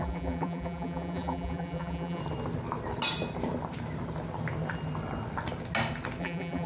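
Sambar simmering in a stainless steel pan with a steady low bubbling. A metal spoon clinks sharply against the pan twice as it stirs, once about halfway through and again near the end.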